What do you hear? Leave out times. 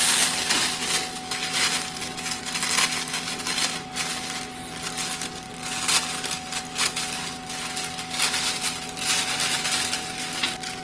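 Thin plastic bag crinkling and rustling as it is handled and cut with scissors.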